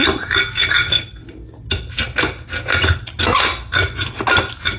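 Utensil clinking and tapping against a dish while eating, an irregular run of sharp clicks about two or three a second, with a short pause a little over a second in.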